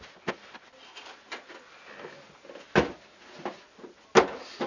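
A few sharp knocks and thumps with light rustling between them, the two loudest about three and four and a half seconds in, as cardboard boxes are picked up and handled.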